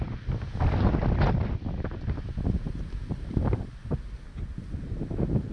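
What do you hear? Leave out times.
Wind buffeting the camera microphone in gusts.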